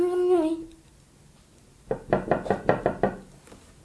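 A short hummed vocal sound, then a quick run of about eight light knocks in just over a second.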